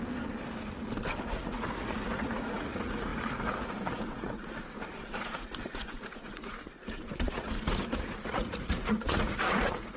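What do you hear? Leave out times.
Mountain bike riding over loose gravel and rock on desert singletrack.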